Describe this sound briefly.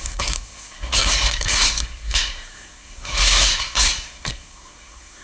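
Rubbing and clicking handling noise in three bursts with a few sharp clicks, from the camera being moved and repositioned on its mount.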